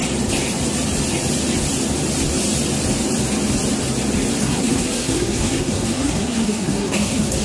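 Gas wok burner roaring steadily under a carbon-steel wok while food sizzles in it. A metal ladle knocks against the wok a few times, near the start and again near the end.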